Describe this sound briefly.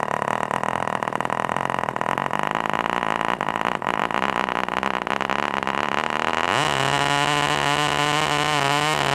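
Cox .049 glow-plug two-stroke model engine of a Black Hawk tether car running through a modified muffler and sidepipe. It starts at a high, steady pitch.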